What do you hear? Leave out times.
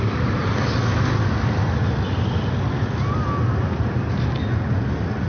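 Steady road traffic noise from motorcycles, cars and a truck in congested city traffic, their engines giving a continuous low hum.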